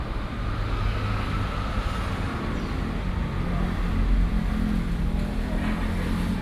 Yangming St., Banqiao Dist., New Taipei City - walking in the Street
walking in the Street, Footsteps and Traffic Sound
New Taipei City, Taiwan, 29 July